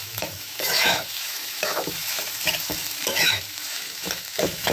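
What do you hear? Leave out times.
Metal spatula scraping and knocking against a nonstick kadai as mashed potato is stirred into a frying vegetable paratha filling. There are irregular scrapes and taps over a steady frying hiss.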